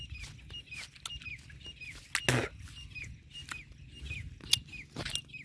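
A small animal calling: a short, high chirp that falls slightly in pitch, repeated two to three times a second. Scattered clicks and rustles from walking through dry grass run under it, with one louder knock about two and a half seconds in.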